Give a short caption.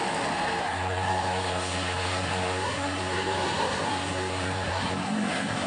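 Bobcat 753 G-Series skid steer loader's Kubota diesel engine running steadily as the machine drives around.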